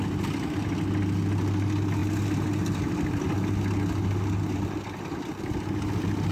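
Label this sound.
combine harvester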